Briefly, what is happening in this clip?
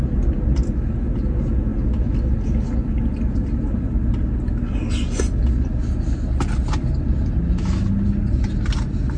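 Steady low rumble of a parked vehicle's idling engine, heard inside the cabin.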